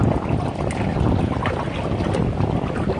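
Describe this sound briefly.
Small lake waves lapping and splashing irregularly against the shore, with wind rumbling on the microphone.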